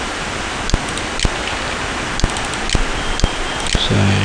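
Computer mouse clicking: six sharp clicks, spaced about half a second apart, over a steady hiss.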